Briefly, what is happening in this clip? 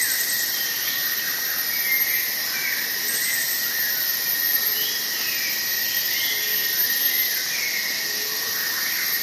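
Tropical forest ambience: a steady high buzzing of insects.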